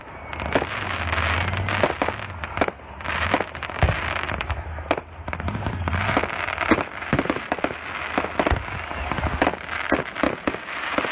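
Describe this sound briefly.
Aerial fireworks bursting overhead in a dense barrage.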